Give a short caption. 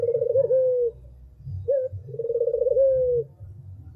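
White domestic ringneck dove (puter) cooing over and over.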